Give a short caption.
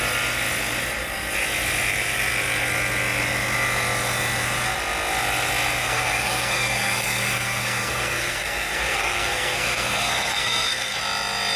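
Table saw running and cutting into fir boards while tenons are cut on the door rails, with a steady motor hum under the noise of the blade in the wood.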